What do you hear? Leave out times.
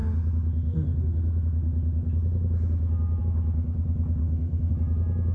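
Yamaha MT-07's parallel-twin engine idling steadily, a low, even pulsing throb at rest.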